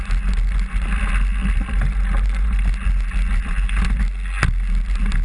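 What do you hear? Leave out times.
A mountain bike rolling fast down a dirt forest trail, heard through a bike-mounted action camera: a steady loud low rumble of tyres, frame vibration and wind.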